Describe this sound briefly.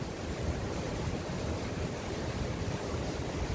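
Whitewater from a waterfall rushing and churning through a narrow rock chute: a steady, dense rush of water.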